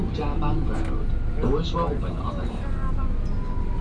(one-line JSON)
{"title": "South Xizang Road, Shanghai - Line 8(Shanghai Metro)", "date": "2013-12-01 13:04:00", "description": "from Laoximen Station to South Xizang Road Station, Binaural recordings, Zoom H6+ Soundman OKM II", "latitude": "31.21", "longitude": "121.48", "altitude": "11", "timezone": "Asia/Shanghai"}